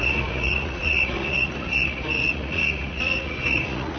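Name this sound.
chirping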